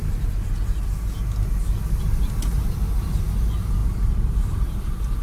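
Steady low rumble of a car driving along a road, heard from inside the cabin.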